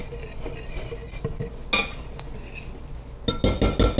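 A wire whisk stirring dry flour in a glass bowl, with faint scraping and light clinks of the wires against the glass. Several sharper clinks come near the end. The whisk is mixing flour, baking powder and salt into self-rising flour.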